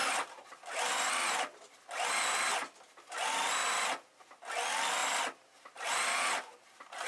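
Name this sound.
sewing machine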